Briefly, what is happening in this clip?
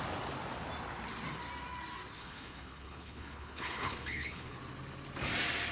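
LNG-fuelled Labrie Automizer side-loading garbage truck working.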